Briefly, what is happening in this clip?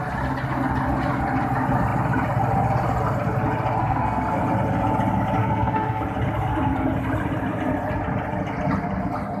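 Kubota 5501 tractor's diesel engine running steadily as it powers a straw reaper, with the reaper's machinery running along with it. The sound grows steadily louder as the rig comes closer.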